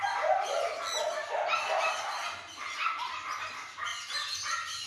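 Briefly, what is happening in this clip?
Labrador puppies play-fighting, with a near-continuous run of high-pitched squeals and yips and short cries that fall in pitch.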